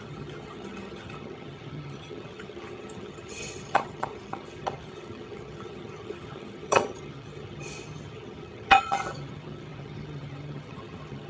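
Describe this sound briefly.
A wire whisk beating eggs and seasoning in a ceramic bowl: soft scraping, with about seven sharp clinks of the metal against the bowl, over a steady background hum.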